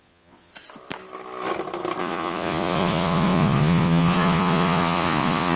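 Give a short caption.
OO gauge model diesel locomotive and coaches running along the track: the motor and wheels make a steady running noise.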